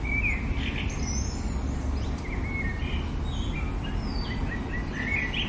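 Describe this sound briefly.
Birdsong.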